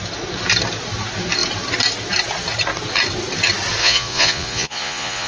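Small hand trowel scraping and clicking through soil and small stones in an excavation trench: a run of irregular short scrapes and ticks, the loudest about two seconds in. They stop abruptly about five seconds in, leaving a steady low background noise.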